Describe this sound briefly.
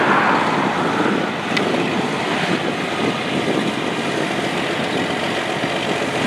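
Freightliner Argosy's 620 Cummins diesel running through an 8-inch straight-pipe single stack as the loaded truck drives slowly on gravel, its exhaust note rising and falling in several long swells.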